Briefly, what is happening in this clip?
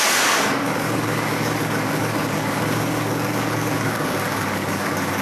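Small-block Chevy 350 V8, bored .030 over, running loudly through open upright exhaust stacks.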